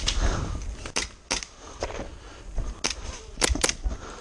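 Gas blowback airsoft pistol (WE Glock 17) fired in single sharp shots, about seven in all: a quick pair at the start, two more just after a second in, then three from about three seconds in, the last two in quick succession.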